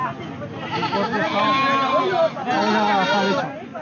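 A young goat or sheep bleating several times, its calls wavering in pitch, with people's voices behind.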